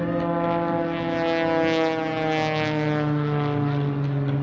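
Pitts Special aerobatic biplane's piston engine and propeller droning overhead, the pitch sliding steadily down. Two brief sharp crackles about two seconds in.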